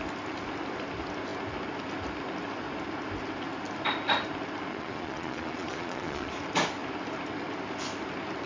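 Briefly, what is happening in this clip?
Steady hum and hiss from a pot of stew simmering on an induction hob.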